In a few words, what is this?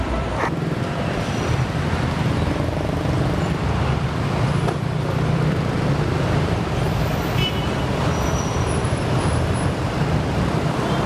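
diesel train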